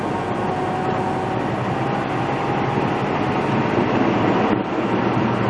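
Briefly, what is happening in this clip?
Tractor-trailer cab interior while driving.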